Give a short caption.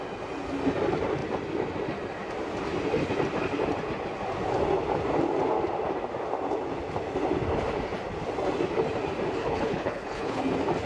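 A long rake of Indian Railways passenger coaches rolling past close by, the wheels clattering steadily over the rail joints.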